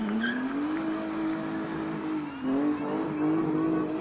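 Rally car engine revving hard as the car slides around a roundabout. The pitch climbs in the first second and holds high, dips briefly about two and a half seconds in, then climbs again.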